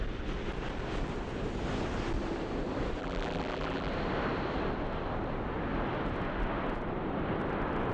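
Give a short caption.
Boeing 747-8F freighter landing.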